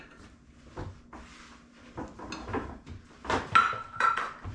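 Kitchen utensils clinking and knocking: a metal measuring cup, spatula and spoons against a glass mixing bowl while mayonnaise is scraped in. A series of short clinks, the loudest coming about three and a half to four seconds in with a brief metallic ring.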